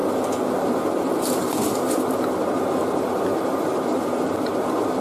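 Steady low background noise, an even hiss-like hum, with one sharp click a little under two seconds in.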